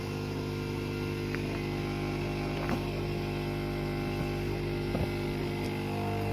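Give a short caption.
Steady electrical or mechanical hum made of several even tones.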